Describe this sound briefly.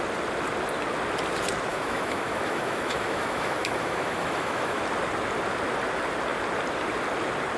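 River water running steadily past a gravel bank, an even wash of flowing-water noise. A few sharp clicks stand out.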